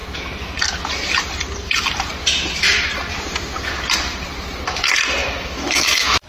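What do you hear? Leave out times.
Gorilla chewing a banana, with many short, sharp mouth clicks.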